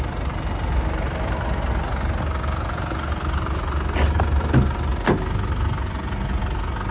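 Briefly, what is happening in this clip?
A Land Rover Discovery's 2.0-litre SD4 four-cylinder diesel idling steadily with a low rumble.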